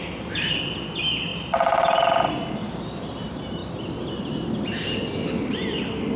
Warburg Nature Reserve - Greater Spotted Woodpecker drumming with a Jetplane
Just as I arrived in the car park at the reserve on a lovely clear but cold morning with mist in the vally, the woodpecker started his territorial pecking on an old dead oak branch 30feet above me.Sony M10 with Rode Videomic ProX.